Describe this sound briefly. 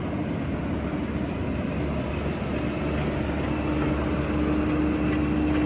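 Diesel engines of a W50 DC cold milling machine and a New Holland skid steer with a sweeper broom, running steadily under load while milling and sweeping asphalt, with a drone that comes and goes.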